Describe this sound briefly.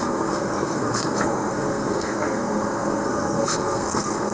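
Bamboo skewers being handled in a styrofoam ball on a cutting mat: faint scraping and a few short ticks.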